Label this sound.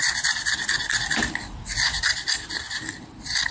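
knife scraping glass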